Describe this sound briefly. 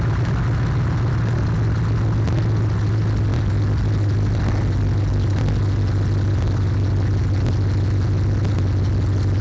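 A loud car engine and exhaust running steadily with a deep low drone, heard from inside the car, distorted by overloading the camera's microphone.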